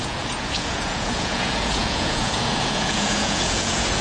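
Steady road traffic noise, growing a little louder about halfway through.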